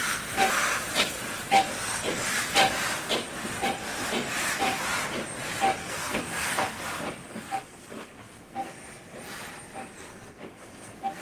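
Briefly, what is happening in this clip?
Austerity 0-6-0ST saddle-tank steam locomotive chuffing slowly while shunting, with an even series of exhaust beats and a hiss of steam.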